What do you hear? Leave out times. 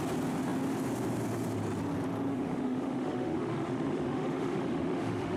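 A pack of pro stock dirt-track race cars' V8 engines running together around the oval, the engine pitch falling and rising as cars pass and change speed.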